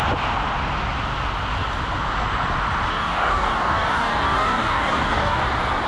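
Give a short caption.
Steady road traffic noise from a busy multi-lane highway, with wind buffeting the microphone as a ragged low rumble.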